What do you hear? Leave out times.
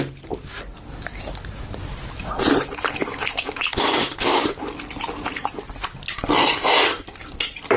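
Close-miked mouth sounds of a person eating king crab meat.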